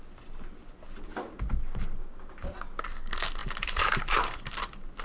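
A trading-card pack's wrapper being torn open, crinkling loudly for about a second and a half in the middle. Before it come the soft rustle and flick of cards being handled and a dull bump.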